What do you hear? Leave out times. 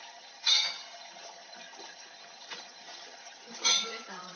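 Dog food bowls clanking and rattling in a kitchen sink as a puppy works at them, with several sharp clanks, some ringing on briefly, among softer knocks.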